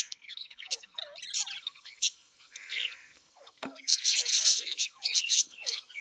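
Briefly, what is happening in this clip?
A flock of budgerigars (budgies) chattering, with rapid chirps, warbles and squawks overlapping.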